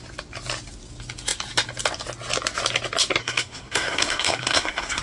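Crinkling and rustling of a vellum sticker bag and the sticker sheets inside it being handled. The crackling grows busier and louder through the second half.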